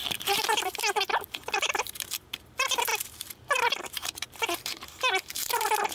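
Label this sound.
plastic packaging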